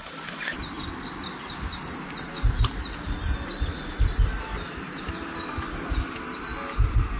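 A steady, high insect buzz that cuts off abruptly about half a second in. It gives way to fainter outdoor ambience: a run of short, high, falling chirps at about two to three a second, with a few low thumps.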